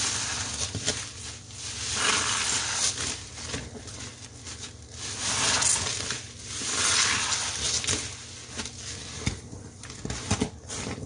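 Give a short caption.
A soapy wet sponge being squeezed over and over.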